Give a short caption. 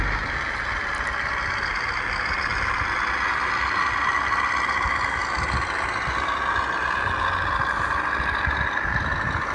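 A radio-controlled Scania dump truck running over a dirt trail, making a steady whine from its drive that drifts up and down in pitch with its speed.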